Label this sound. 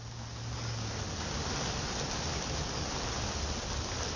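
background noise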